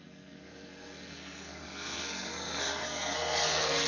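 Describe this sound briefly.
Single-engine propeller light aircraft flying low overhead.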